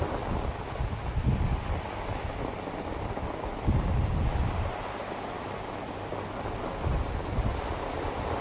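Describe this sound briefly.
Heavy rain falling steadily on a wet concrete lane.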